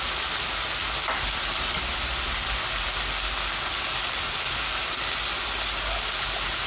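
Sliced peppers, sweet corn and onion sizzling steadily in a hot non-stick frying pan as a stir-fry cooks, with a single light click about a second in.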